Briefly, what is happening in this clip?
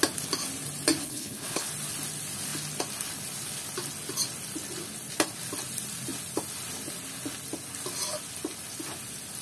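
Chopped garlic sizzling in hot oil in a metal wok, being fried until fragrant. A metal ladle stirs it, clicking and scraping against the pan many times over the steady sizzle.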